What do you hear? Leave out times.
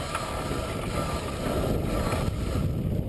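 Wind buffeting the microphone and water rushing along the hull of a T-10 racing sailboat under sail.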